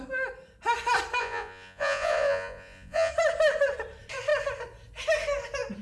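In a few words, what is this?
laughter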